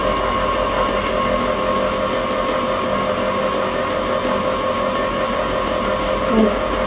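Steady electric hum of a home ice cream maker running while it churns and freezes the mix, an even drone with fixed tones and no change in speed.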